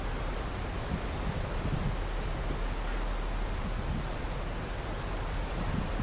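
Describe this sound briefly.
Steady rushing noise of a ferry under way: the churning wake behind the stern and wind across the microphone, over a low steady drone.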